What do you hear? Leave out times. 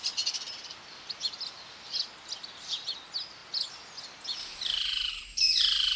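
Birds chirping in rapid runs of short, high notes.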